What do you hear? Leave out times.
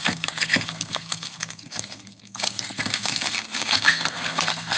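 Plastic packaging crinkling and crackling as a product in a plastic sleeve is handled and pushed into a poly bubble mailer.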